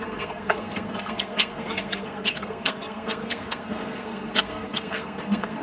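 Close-up eating sounds: chewing a mouthful of rice with irregular wet clicks and lip smacks, several a second, over a faint steady hum.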